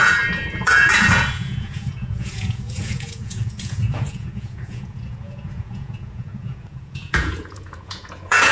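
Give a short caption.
Kitchen handling sounds at a stainless steel cooking pot.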